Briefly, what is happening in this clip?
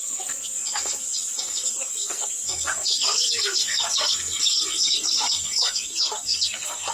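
Newly hatched chicks peeping in quick, repeated high chirps, with a hen clucking among them.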